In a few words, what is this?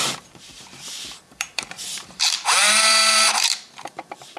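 smart lock motor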